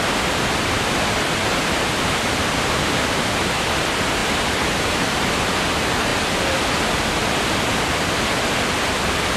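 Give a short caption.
Choshi Otaki, a wide waterfall on the Oirase Stream, pouring over its rock ledge into the pool below: a steady, unchanging rush of falling water.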